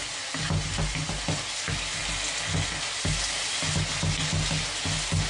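Chopped tomatoes and onions sizzling in a nonstick frying pan while a spatula stirs and presses them down to mash them, scraping and tapping against the pan in irregular strokes over a steady frying hiss.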